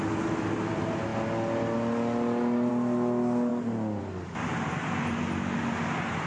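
Traffic on a busy city road. A motor vehicle's engine passes close by, its pitch dropping as it goes past about four seconds in, followed by steady traffic noise with a fainter engine hum.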